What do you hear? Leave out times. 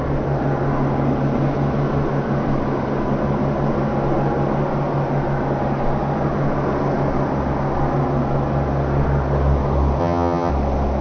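Wind buffeting the microphone in irregular gusts over a steady low hum.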